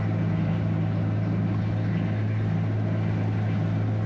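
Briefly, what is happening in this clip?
Tractor engine running steadily under load, driving a Kuhn Knight slinger manure spreader that is throwing manure: a constant low drone with the clatter and whir of the spreader's slinger over it.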